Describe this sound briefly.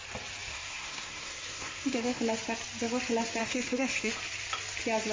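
Beef mince sizzling as it fries in a pan, stirred and scraped with a wooden spoon.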